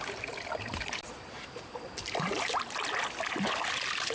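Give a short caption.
Shallow, muddy stream water splashing and sloshing in irregular bursts as hands and a stick dig through wet mud in it, with water trickling between the splashes.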